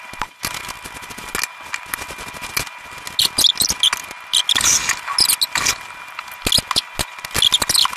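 A comb and fingers working through a child's hair: scattered sharp clicks and short crackly rustles, busiest through the middle.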